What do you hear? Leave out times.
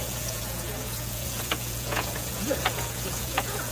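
Steady hiss of running or bubbling water over a low hum.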